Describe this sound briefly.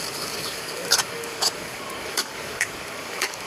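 Car tyre rolling over and crushing hard plastic toys.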